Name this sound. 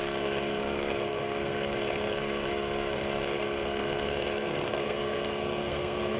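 motorcycle engine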